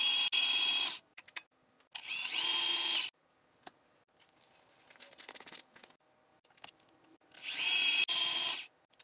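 Stand mixer motor running with its wire whisk beating butter and sugar, heard in three short bursts of about a second each, each opening with a rising whine.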